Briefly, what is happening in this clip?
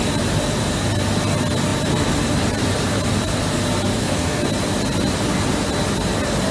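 Continuous bleaching range for textiles running: a steady, dense machinery noise of motors, rollers and steam, with a thin steady high tone over it and a few faint clicks.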